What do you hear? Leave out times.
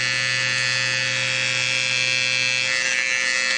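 Electric tattoo machine buzzing steadily as it inks skin.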